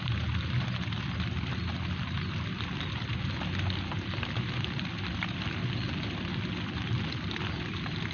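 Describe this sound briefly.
Light rain falling steadily: a constant hiss dotted with sharp single drop ticks, over a steady low rumble.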